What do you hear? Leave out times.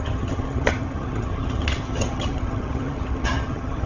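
Slim stainless-steel nail nipper snipping a sheet of paper: about a dozen small, crisp snips at irregular intervals, faint.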